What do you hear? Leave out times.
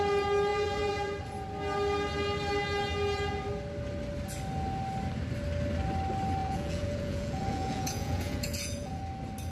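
Gajayana passenger train pulling out of the station, its carriages rumbling past.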